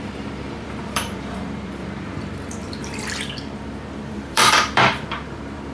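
Kitchen glassware being handled: a light tap on the glass mixing bowl, milk poured from a glass into the bowl, then two sharp glass knocks about half a second apart, the loudest sounds, as the glassware is set down and moved.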